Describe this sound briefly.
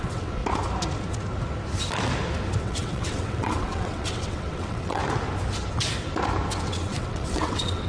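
Tennis ball struck back and forth with rackets in a long baseline rally on an indoor hard court.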